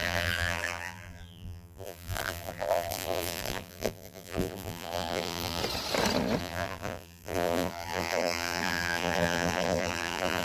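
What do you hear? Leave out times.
Electric motor of an RC truck whining in bursts as it is driven.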